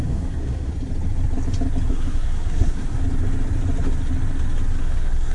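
Boat engine running with a steady low rumble, growing louder about a second in and then holding steady.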